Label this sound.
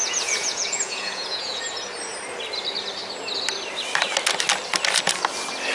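birds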